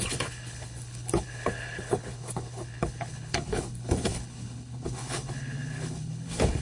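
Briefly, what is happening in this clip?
Scattered clicks, taps and knocks of hands and tools handling plastic trim under a car's front bumper.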